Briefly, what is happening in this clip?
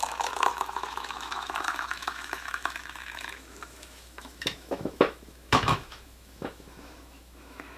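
Water poured from a glass kettle into a glass mug.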